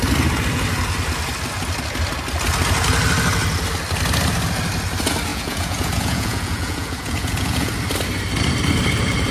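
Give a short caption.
Chopper motorcycle engines running, idling and revving as the bikes ride off, the exhaust note rising and falling and changing abruptly several times.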